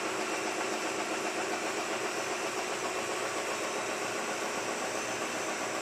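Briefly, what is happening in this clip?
Automatic napkin paper folding machine running steadily: a dense mechanical whir and fast, even rattle from its rollers and folding mechanism.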